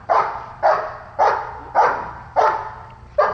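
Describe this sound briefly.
A dog barking steadily and repeatedly at a helper hidden in a blind, the bark-and-hold of protection-dog sport.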